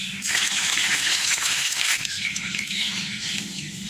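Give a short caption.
Water poured from a steel mug into a tub of water, splashing and frothing, in three louder pours with quieter gaps: ladling the water to mix neem oil into it.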